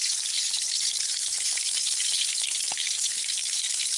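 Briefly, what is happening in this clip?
Fish pieces frying in hot oil in a metal kadai: a steady sizzle with scattered crackling pops.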